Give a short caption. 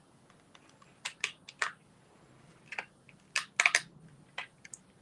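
Cardstock and die-cut paper pieces handled and pressed down with fingertips, giving a faint scatter of short, irregular clicks and taps.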